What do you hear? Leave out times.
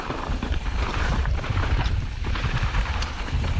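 Mountain bike descending a dirt singletrack at speed: wind buffeting the microphone as a heavy rumble, with the bike clattering over rough ground.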